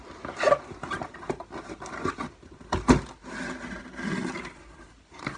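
Small cardboard box being opened by hand: scattered scrapes, taps and rustles of cardboard, with one sharper knock about two and a half seconds in.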